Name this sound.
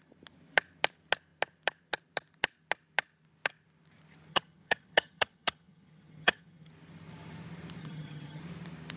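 hammer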